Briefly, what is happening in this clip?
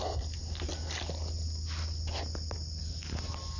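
Bicycle rolling along a wet gravel trail, with scattered clicks and knocks from the tyres and bike. A steady, high insect trill runs underneath.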